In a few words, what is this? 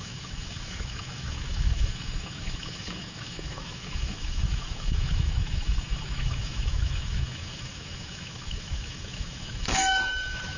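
air rifle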